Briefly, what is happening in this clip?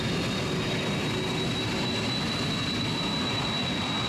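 Military jet engines running at taxi power on the apron.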